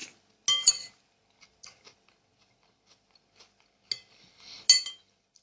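Metal spoon clinking against the soup bowl twice, about half a second in and again near the end, each clink ringing briefly. It opens with a slurp of soup from the spoon, and the spoon scrapes in the bowl just before the second clink.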